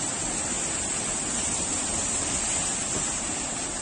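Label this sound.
car splashing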